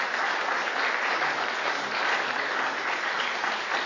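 Audience applauding: steady clapping that cuts off suddenly near the end.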